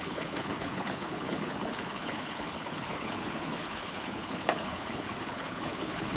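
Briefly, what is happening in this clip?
Coaches of a Class 306 electric multiple unit rolling slowly past while being shunted, with a steady low rumble and occasional sharp clicks from the wheels over the track.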